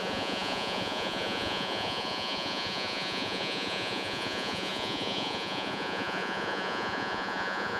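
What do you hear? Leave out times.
Radio-controlled 1:14 scale model trucks running, a steady mechanical vehicle noise over the background noise of a large hall.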